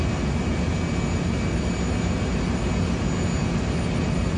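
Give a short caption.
Steady drone of running machinery in a ship's engine room: a low rumble with a few faint, steady high whines on top, unchanging throughout.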